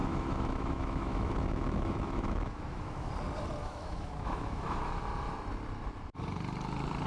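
Suzuki DRZ400SM single-cylinder four-stroke engine running at road speed, with wind noise on the helmet microphone; there is a momentary gap in the sound about six seconds in.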